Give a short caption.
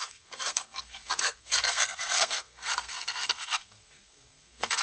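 Paper and a pen handled on a desk: a dozen or so short rubbing, scratching strokes.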